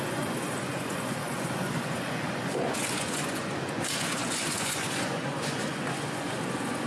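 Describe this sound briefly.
A hot stainless flat-top griddle being scrubbed clean with a grill brick: a steady hiss and scraping.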